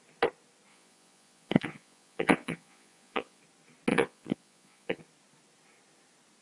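Computer keyboard keys and mouse buttons clicking: about a dozen short, sharp clicks in small scattered groups.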